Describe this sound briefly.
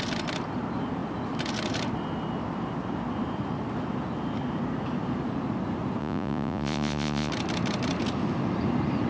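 Korail Class 341000 ten-car electric multiple unit approaching and passing on the Ansan Line.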